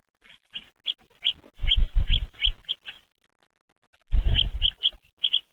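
House sparrows chirping at a seed feeder: quick runs of short, repeated chirps in two stretches, about two seconds in and again near the end, with low thumps and rustling under them.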